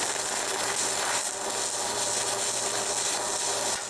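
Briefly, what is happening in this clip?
Fiber laser engraving machine deep-engraving a metal buckle: a steady buzzing hiss over a low hum, its texture changing a few times as the engraving goes on.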